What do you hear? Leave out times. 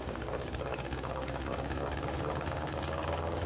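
Rebuilt 1948 Sea King 5 HP two-stroke outboard motor running steadily in a test barrel of water on its first break-in run.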